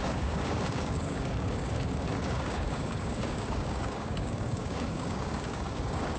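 Brompton folding bicycle rolling along a tarmac lane: low tyre and wind rumble on the microphone, with faint ticking of the freewheel ratchet.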